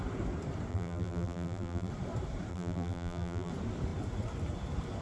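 Steady low rumbling outdoor background noise with no distinct events.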